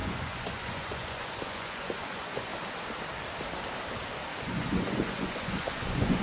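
Steady heavy typhoon rain falling on wet paving and canal water. About halfway through, a louder, lower rushing joins in: water pouring off the Jaa-jaa bridge aqueduct into the canal.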